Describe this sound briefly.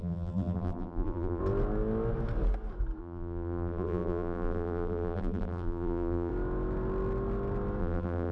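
Seat Leon Cupra R's turbocharged four-cylinder engine pulling hard through the gears, heard from inside the cabin.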